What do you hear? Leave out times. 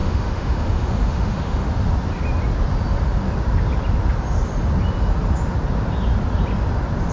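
Small birds chirping and calling now and then over a steady low rumble.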